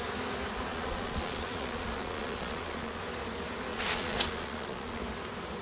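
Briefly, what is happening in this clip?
A swarm of honey bees buzzing steadily around a wild honeycomb held in bare hands, with a few sharp clicks scattered through it.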